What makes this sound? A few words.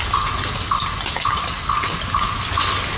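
animal call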